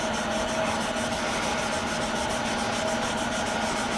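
Stain-soaked cotton rag rubbed over a sanded bare-wood cylinder: a soft scrubbing in quick, even strokes, about five a second.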